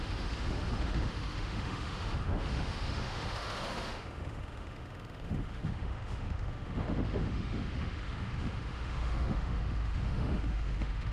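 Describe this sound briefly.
Street traffic heard from a moving bicycle, over a steady low wind rumble on the camera's microphone.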